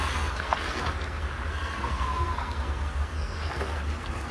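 Water sloshing and trickling as a bear swims through a pool, over a steady low rumble.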